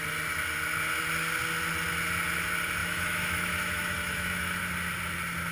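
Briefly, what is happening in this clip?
Ski-Doo touring snowmobile's engine running at trail-cruising speed.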